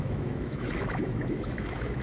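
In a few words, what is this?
water splashing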